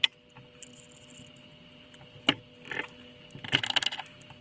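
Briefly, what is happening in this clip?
Small metal pipe fittings clicking and clinking as they are handled and set down on a tabletop: irregular sharp clicks, some in quick clusters.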